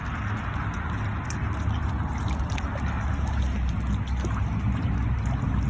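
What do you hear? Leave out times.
Mallards dabbling and paddling in shallow water: a continuous trickling and splashing with many small clicks, over a steady low rumble.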